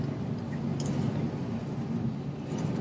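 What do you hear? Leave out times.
Steady low hum of an airliner's jet engines at idle, heard inside the cabin as the plane taxis, with a few faint clicks and rattles.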